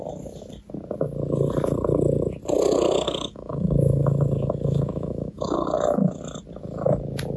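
Orange tabby cat purring steadily, the purr swelling and dipping with each breath.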